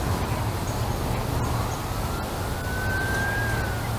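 A faint, distant siren: one slow rising wail starting about halfway through, over a low steady rumble.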